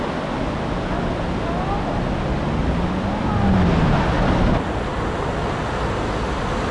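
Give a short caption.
Steady rush of a shallow river pouring over a low weir.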